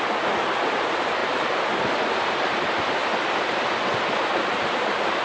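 Steady rushing of a waterfall, an even wash of falling water with no change in level.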